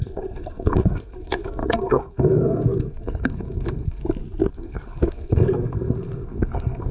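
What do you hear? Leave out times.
Water sloshing and gurgling, dull and low, with irregular knocks and splashes throughout.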